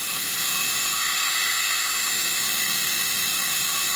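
Steady hiss of oxygen from a cylinder flowing through a Flow-Safe II+ disposable CPAP circuit and mask. It grows slightly louder about a second in as the flow is turned up to raise the CPAP pressure toward 10.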